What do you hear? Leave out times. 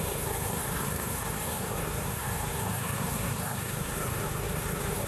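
Riding lawn mower engine running steadily as the mower is driven across the yard.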